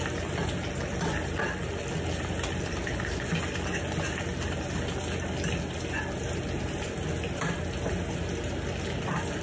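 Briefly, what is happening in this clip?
Food sizzling in a frying pan on a burner turned up high, with scattered taps and scrapes of a utensil against the pan.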